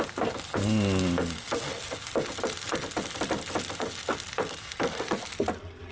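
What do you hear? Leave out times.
Sausages and scrambled eggs sizzling in a non-stick frying pan while a wooden spatula scrapes and stirs them in quick strokes.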